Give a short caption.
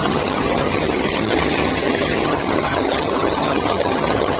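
Irrigation water gushing from a tubewell pipe into a concrete tank: a steady, loud rushing splash.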